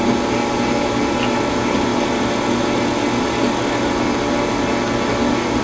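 Steady mains hum with faint hiss from powered bench test equipment.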